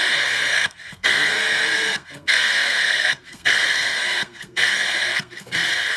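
Becker Mexico TR valve-era car radio's mono speaker hissing with FM static between stations, cut by brief dropouts about once a second while the Wonderbar auto-seek sweeps the band.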